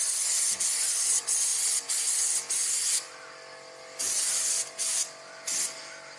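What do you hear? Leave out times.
Graco 390PC airless paint sprayer's gun hissing in repeated short bursts as the trigger is pulled and released over and over, with a few longer pauses. A steady hum runs underneath.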